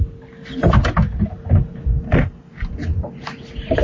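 Irregular knocks and thumps on a boat while an angler fights a fish. The loudest come right at the start, about a second in, and about two and a half seconds in, with lighter clicks between, over a faint steady hum.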